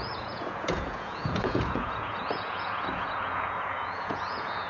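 A songbird repeating short, arched, high whistled notes about once a second over a steady background hiss, with two sharp knocks a little after a second in, the second the louder.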